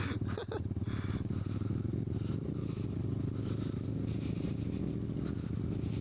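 Motorcycle engine running steadily while riding a muddy dirt trail, a low continuous drone with a rushing noise over it.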